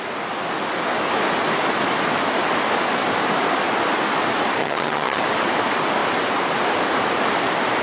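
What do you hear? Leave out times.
Steady rush of a flowing stream.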